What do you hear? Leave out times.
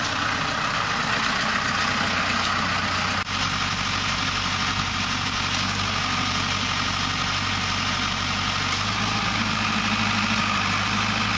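Tractor engine idling steadily with its hydraulics running a disc hedger's boom, a steady whine over the low engine hum.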